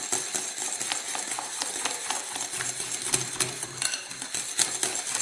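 Hand whisk beating a liquid coffee mousse mixture of cream and white chocolate in a ceramic bowl: quick, steady clicking and scraping of the whisk against the bowl.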